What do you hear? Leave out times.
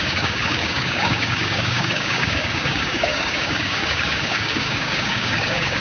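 Steady outdoor background noise: an even hiss with no clear events apart from a faint tick or two.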